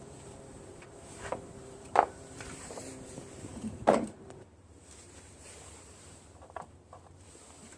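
Knocks and clatter of small tools and parts being picked up and set down, a few sharp ones with the loudest about two and four seconds in. A faint steady hum stops about four and a half seconds in.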